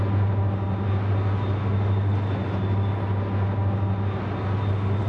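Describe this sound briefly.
Diesel locomotive engines running with a steady low drone as the locomotives pass.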